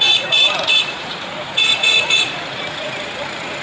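A high-pitched vehicle horn beeping in two quick sets of three short blasts, over people talking in the background.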